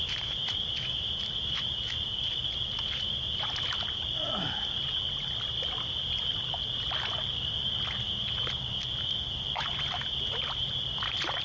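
Steady, high-pitched trilling of insects, with scattered splashes and knocks of water being scooped and thrown.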